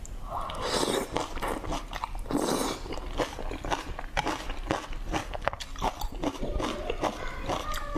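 Close-miked eating: noodles and greens slurped in two long sucks, about a half and two and a half seconds in, followed by wet chewing with many quick lip-smacking clicks.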